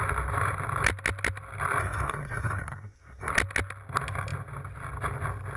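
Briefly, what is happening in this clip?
Rumbling, rustling handling noise on a GoPro action camera as the player moves through the woods.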